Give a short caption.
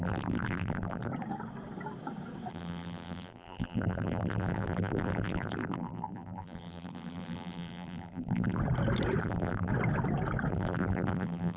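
Scuba diver breathing through a regulator underwater.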